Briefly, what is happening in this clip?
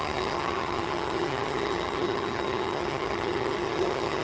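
Airbus A380's four turbofan engines running at low thrust as the airliner taxis slowly, a steady rumble with a constant whine on top.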